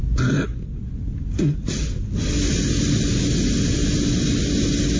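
A jet from the hose blasting the paint-cup lid of a spray paint gun clean: a few short bursts, then from about two seconds in a steady loud hiss with a motor hum underneath.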